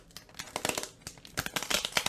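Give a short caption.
Small cardboard shipping box being opened by hand: fingers scratching and picking at the cardboard in quick irregular strokes.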